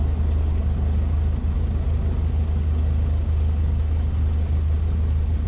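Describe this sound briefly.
Cessna 152's four-cylinder Lycoming engine and propeller running steadily at low taxi power, heard inside the cabin.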